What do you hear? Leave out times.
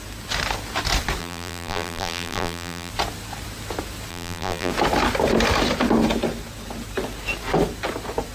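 Irregular light knocks and clicks over a steady faint hiss.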